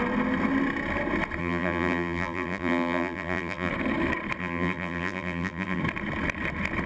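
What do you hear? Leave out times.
Traxxas Slash electric RC truck running over grit-covered asphalt.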